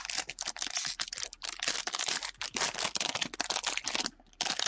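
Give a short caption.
Foil-lined wrapper of a Topps Heritage jumbo pack of baseball cards being torn open and peeled off by hand.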